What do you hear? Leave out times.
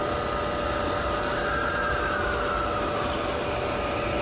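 Steady hum and hiss of an underground railway station.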